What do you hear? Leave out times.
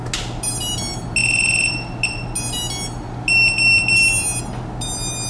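Diatone Roma F35 quadcopter powering up on its battery.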